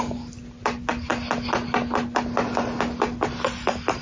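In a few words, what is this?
kissing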